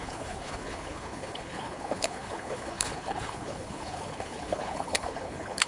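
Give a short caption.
Steady low rumble from a bass boat on the water.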